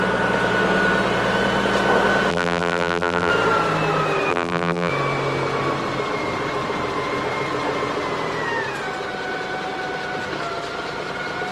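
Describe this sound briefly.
Wheel loader's engine running as the machine moves, with a steady high whine above the engine note.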